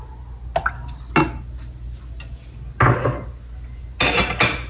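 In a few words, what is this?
dishes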